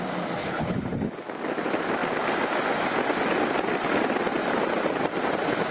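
An 8,000 BTU Frigidaire window air conditioner running, with a steady rush of air from its fan and vents. A low rumble just before a second in, then the rush grows louder and buffets the microphone as it nears the vents.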